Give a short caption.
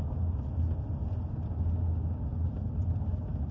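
Car driving slowly on a narrow paved road, heard from inside the cabin: a steady low rumble of engine and tyres.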